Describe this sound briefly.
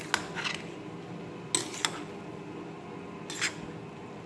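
Metal spoon clinking and scraping in a stainless steel pot of cooked rice as the rice is fluffed: a few scattered clinks.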